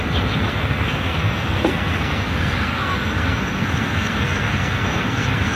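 Steady low outdoor background rumble with a few faint short bird chirps over it.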